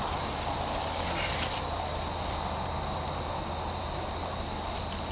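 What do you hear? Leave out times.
Night chorus of crickets chirring steadily, with some rustling in brush and leaves as a person moves and kneels in the undergrowth.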